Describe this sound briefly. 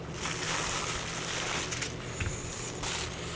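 Plastic bubble-wrap packaging crinkling and rustling as a camera battery grip is pulled out of it.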